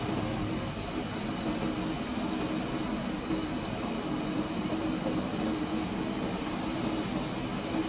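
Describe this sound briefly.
Samosas deep-frying in a large karahi of hot oil: a steady sizzle and bubbling, over a continuous low rumble.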